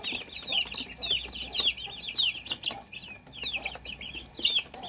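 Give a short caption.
A flock of young chickens peeping nonstop.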